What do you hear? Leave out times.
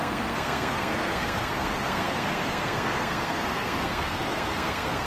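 Mountain stream running over rocks.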